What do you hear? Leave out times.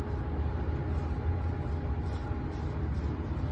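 Blackland Dart double-edge safety razor scraping through lathered stubble in many short strokes, over a steady low hum.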